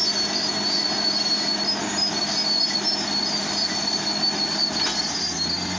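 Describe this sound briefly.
Large crawler bulldozer working, its diesel engine running under a steady high-pitched squeal.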